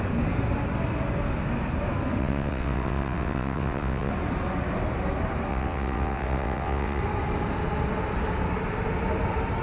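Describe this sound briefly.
A train running on elevated tracks close by.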